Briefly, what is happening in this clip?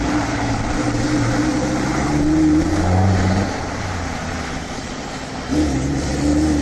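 Land Rover Defender off-road rally car's engine pulling hard under acceleration, its pitch climbing in long sweeps.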